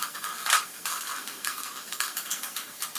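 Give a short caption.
Rubik's Cube being twisted by hand.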